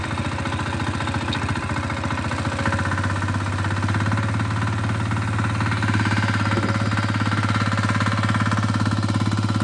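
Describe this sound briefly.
Walk-behind tractor's single-cylinder engine running steadily under load as it pulls a plough through heavy, wet soil.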